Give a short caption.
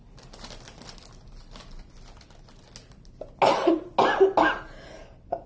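Plastic zip-lock bags of drills crinkling and rustling as they are handled.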